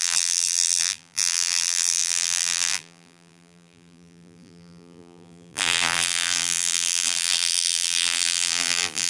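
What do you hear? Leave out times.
Gravity-feed airbrush spraying a blue base coat of paint onto a small plastic model seat.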